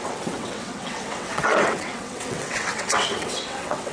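Meeting-room background with faint voices and movement, and one short, louder noise a little before halfway.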